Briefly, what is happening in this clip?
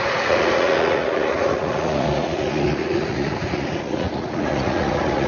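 New Holland TS6.120 tractor's diesel engine running steadily under load while pulling a heavy disc harrow, with dry soil being worked; the engine note shifts a couple of times along the way.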